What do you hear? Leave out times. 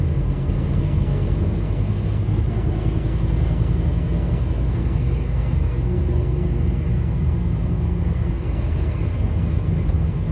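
2018 Scania K310UB city bus heard from inside the cabin while under way: the rear-mounted 9-litre five-cylinder diesel runs steadily under road noise.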